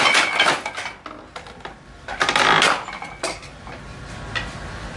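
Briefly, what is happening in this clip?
Wooden kroma-weaving loom with a turning iron shaft, cams and gears, running with a dense clatter of wood and metal knocks.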